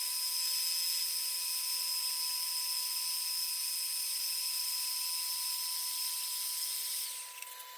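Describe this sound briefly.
Radial arm drill running, its twist drill cutting into a steel block with a steady high whine and hiss; the machinist says the bit is going blunt.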